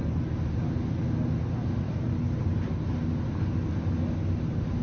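Riverboat's engine running aboard the vessel, a steady low drone with a constant pitch.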